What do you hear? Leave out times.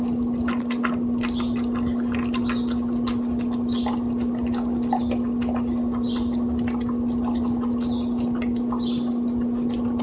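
Dog eating soft raw food from a stainless steel bowl: faint wet chewing, licking and clicking.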